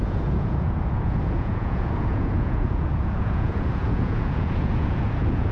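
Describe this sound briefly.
Car driving along a city road: steady low tyre and road rumble, with wind noise on the microphone.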